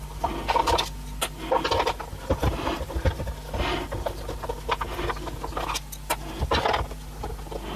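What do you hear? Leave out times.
Screws being taken out of a plastic projector casing by hand: irregular small clicks, taps and scrapes of a screwdriver and fingers on the plastic, over a faint steady low hum.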